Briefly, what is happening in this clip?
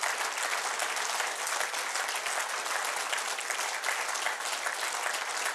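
Audience applauding: a dense, steady patter of many hands clapping that carries on throughout.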